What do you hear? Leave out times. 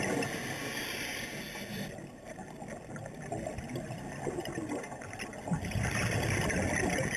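Scuba diver breathing underwater through a regulator.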